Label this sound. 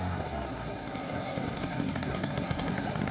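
brush cutter engine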